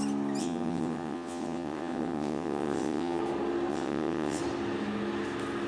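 A steady drone of several held low tones from the performance soundtrack, shifting in pitch about one and one and a half seconds in, with faint scattered clicks above it.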